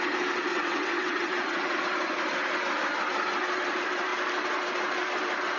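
Rope braiding machine running steadily: a fast, even mechanical rattle over a constant hum.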